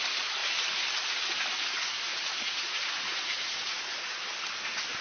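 Waterfall running: a steady hiss of falling water that eases off a little toward the end.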